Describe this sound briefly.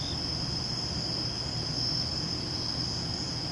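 Crickets singing at night, a steady high-pitched trill.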